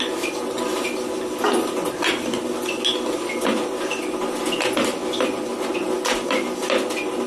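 Wooden rolling pin rolling out a stuffed paratha on a metal rolling plate, giving irregular clicks and knocks as the pin and plate rattle, over a steady low hum.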